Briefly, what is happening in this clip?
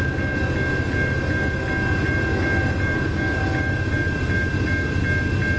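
Railroad grade-crossing bell ringing steadily with the gates down, over a constant low rumble.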